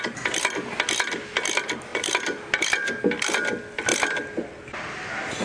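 Socket ratchet wrench clicking in quick repeated strokes as bolts are snugged tight on a steel bracket, with a short metallic ring on the clicks. The clicking stops about four and a half seconds in.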